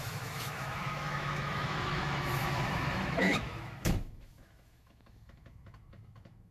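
A steady mechanical hum, then a solid thump about four seconds in as a truck's cab door shuts, after which it is much quieter, with only faint scattered ticks.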